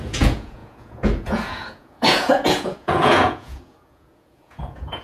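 A woman coughing repeatedly: a run of short coughs with brief pauses between them, the last two faint near the end.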